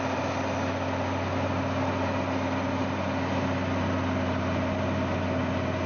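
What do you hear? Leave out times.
Komatsu GD505A motor grader's diesel engine running steadily, its pitch and level even throughout.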